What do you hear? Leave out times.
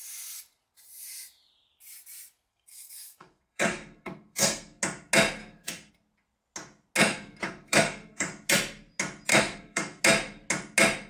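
Hammer driving a punch against a seized steel pin in an aluminium Brembo six-piston brake caliper.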